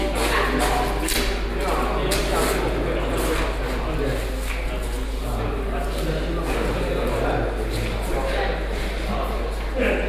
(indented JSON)
{
  "title": "Power Station of Art, Shanghai - Works erection test",
  "date": "2013-12-02 16:27:00",
  "description": "Voice conversations between staff, Construction workers are arranged exhibition, the third floor, Binaural recording, Zoom H6+ Soundman OKM II (Power Station of Art 20131202-3)",
  "latitude": "31.20",
  "longitude": "121.49",
  "altitude": "16",
  "timezone": "Asia/Shanghai"
}